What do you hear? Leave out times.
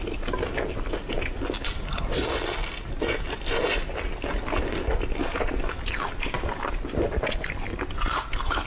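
Close-miked biting and chewing of pan-fried kimchi crystal dumplings, the fried crust crunching, in an irregular string of bites and chews.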